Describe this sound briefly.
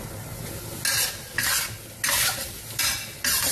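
Metal spatula scraping and turning squid and celery in a stainless steel wok, about ten quick strokes, over a steady sizzle of stir-frying.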